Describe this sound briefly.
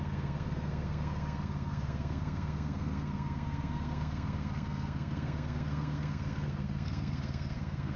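Small MT8-070 MINI tractor's engine running steadily under load while pulling a plough, with a faint steady whine above the engine note.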